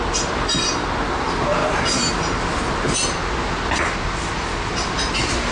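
Several sharp, separate metallic clinks and knocks of hand tools and bolts being handled on a car's front subframe, over a steady background noise.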